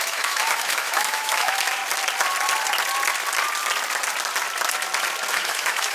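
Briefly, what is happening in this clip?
Theatre audience applauding with steady, dense clapping, a few voices calling out over it.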